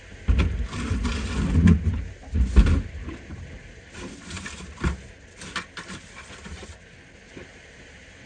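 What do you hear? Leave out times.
Irregular knocks, bumps and rustling of someone moving things about in and around a vehicle.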